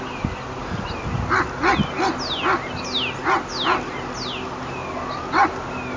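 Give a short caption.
Dogs barking in short runs of three or four barks, again and again, while birds chirp in quick falling notes.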